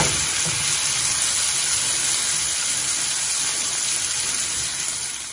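Potato wedges, onions and curry leaves sizzling in oil in a frying pan over medium heat, a steady hiss, with a brief scrape of a wooden spatula at the start. The sizzle fades out near the end.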